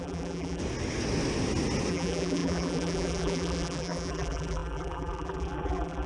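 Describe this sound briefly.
Ocean surf breaking and washing up a sandy beach in swells.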